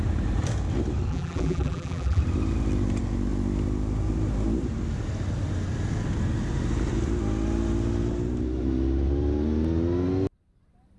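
Motorcycle engine running under way, heard from the moving bike, its note rising twice as it accelerates. The sound cuts off abruptly about ten seconds in.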